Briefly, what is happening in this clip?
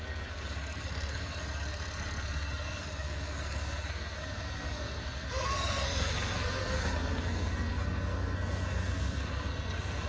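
Diesel tractor engines running steadily: the John Deere tractor working its front loader and the Ford 3600 turbo standing by with its trolley.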